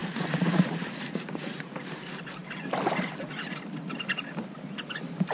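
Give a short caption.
Water lapping and sloshing against a kayak hull, with small clicks and rattles from a baitcasting rod and reel being handled.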